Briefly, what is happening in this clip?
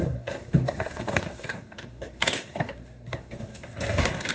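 A cardboard shipping box being handled and opened: flaps scraping and packaging rustling, with many short knocks and clicks throughout.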